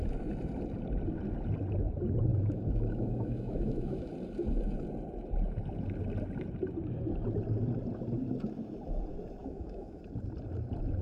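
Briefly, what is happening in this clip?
Scuba diver's regulator underwater.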